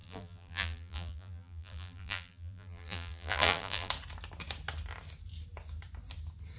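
Laminated MRE ration pouch crinkling as it is squeezed and shaken by hand to work out crumbly cornbread stuffing, a string of irregular crackles.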